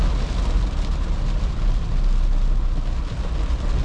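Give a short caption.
Toyota Fortuner's 3.0-litre D4D four-cylinder turbodiesel running steadily on the move, with tyre and road noise and rain on the vehicle.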